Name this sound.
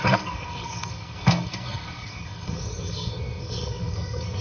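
bird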